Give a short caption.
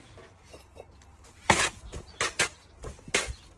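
Brick trowels scraping mortar in three short strokes.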